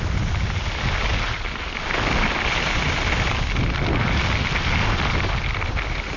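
Wind rushing and buffeting the microphone of a skier's camera on a downhill ski run, a loud, steady low rumble over the hiss of skis sliding on snow.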